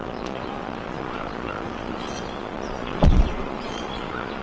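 Steady outdoor background hiss with a single dull, low thump a little over three seconds in.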